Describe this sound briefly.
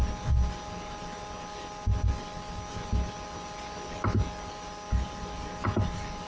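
Handling noise on a computer's microphone.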